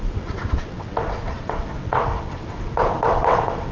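Chalk writing on a blackboard: faint scratching with a series of sharp taps as the chalk strikes the board, starting about a second in.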